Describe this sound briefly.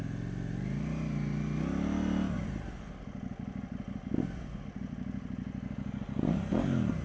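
2019 KTM 790 Duke's parallel-twin engine through an aftermarket Mivv Delta exhaust, heard from a microphone inside the rider's helmet. It pulls up through the revs and drops back again several times, with a handful of sharp cracks in between, over a steady rush of wind.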